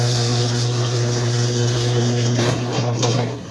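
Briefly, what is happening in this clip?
Craftsman garage door opener's motor running with the door disconnected, driving the trolley along the rail with a steady mechanical hum and rattle.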